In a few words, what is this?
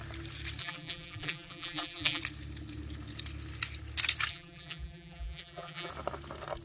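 ice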